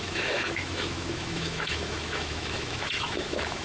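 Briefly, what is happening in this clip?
A person chewing a mouthful of pizza: soft wet mouth sounds with a few sharp lip and tongue clicks scattered through.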